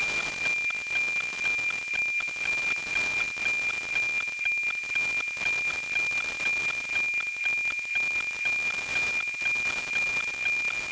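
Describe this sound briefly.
NOAA 19 weather satellite APT downlink at 137.1 MHz, heard as FM-demodulated radio audio. It is a steady 2.4 kHz tone with an even tick-tock rhythm, buried in static hiss from a weak, low-elevation pass.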